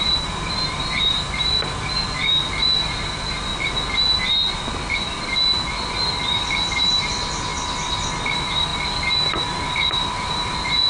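Rainforest insect chorus: a steady, high, pulsing chirring that carries on without a break. A few sharp clicks stand out, once near the start, about one and a half seconds in and twice near the end.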